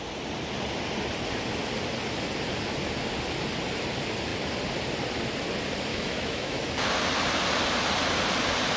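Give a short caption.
Canyon stream rushing over rocks, a steady hiss of running water.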